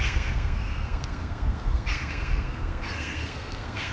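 A crow cawing: four short, harsh caws, one right at the start and three more in the second half.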